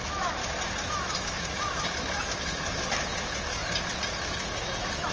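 Engine of a small light-railway locomotive running steadily at a distance as it hauls its train, with faint voices over it.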